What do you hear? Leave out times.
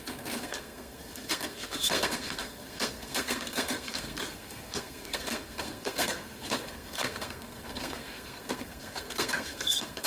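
A small pet bird rattling about in its wire cage while trying to get out: bursts of quick, sharp clicks and taps as it climbs, pecks and flutters against the metal bars and door, with short quiet pauses between bursts.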